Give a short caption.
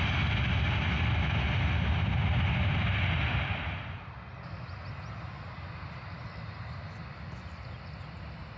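Jet engine noise of a twin-engine wide-body airliner landing.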